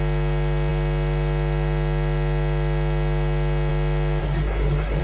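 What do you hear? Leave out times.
Steady electrical mains hum: a low, unchanging buzz with a stack of higher overtones, and nothing else audible over it.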